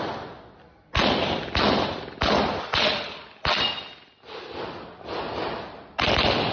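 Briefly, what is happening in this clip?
Handgun shots fired in quick strings of two to five.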